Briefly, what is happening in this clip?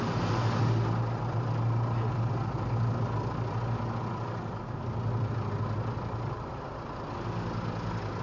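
High-pressure water jets of a touchless automatic car wash spraying the car, heard from inside the cabin as a loud, dense hiss over a steady low hum.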